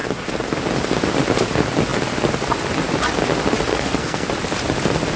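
Heavy rain falling steadily, with scattered sharper drops ticking through the hiss.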